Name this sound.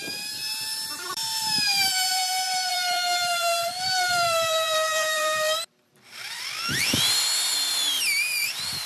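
power tools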